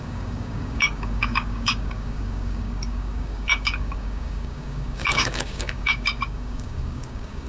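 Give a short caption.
Scattered light clicks and knocks of small objects being handled, a few at a time, over a steady low room hum.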